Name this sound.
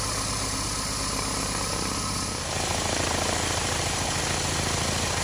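propeller aircraft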